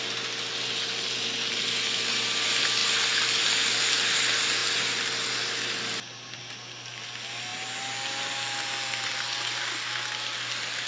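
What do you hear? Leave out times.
N scale model train running on the track: a small electric motor whirring with wheels rolling on the rails, growing louder as the train comes near and passes.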